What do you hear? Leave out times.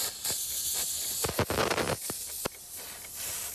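Power tools working the car's front-end metal: a long hissing stretch of cutting.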